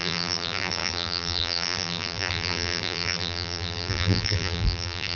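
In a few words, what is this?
bird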